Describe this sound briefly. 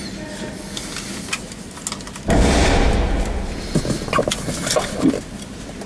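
Handling noise from a small handheld recording device being worked in the hands: scattered sharp clicks and rustles.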